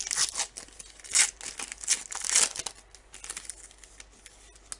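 Shiny foil wrapper of a trading card pack being torn open and crinkled by hand: dense crackling for about the first three seconds, then fainter rustling.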